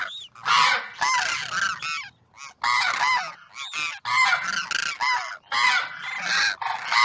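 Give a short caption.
A pair of demoiselle cranes calling back and forth, the male calling to the female. Their honking calls come in quick runs, almost without a break, with a few short pauses.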